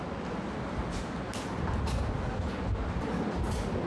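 Felt-tip marker strokes on a whiteboard: a few short scratchy strokes as a line and a label are drawn, with a dull thump near the three-second mark, over a steady low rumble of background noise.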